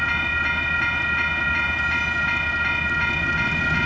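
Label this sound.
level crossing bell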